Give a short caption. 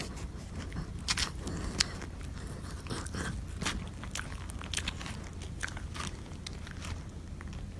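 Dog gnawing on a chew bone: faint, irregular crunching and clicking of teeth on the bone.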